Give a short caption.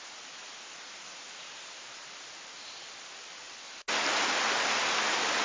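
Shallow rocky creek rushing over stones.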